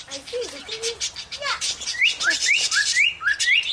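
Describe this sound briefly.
A bird calling.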